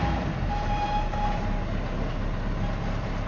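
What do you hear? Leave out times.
A motor vehicle engine runs steadily under a general wash of road traffic noise.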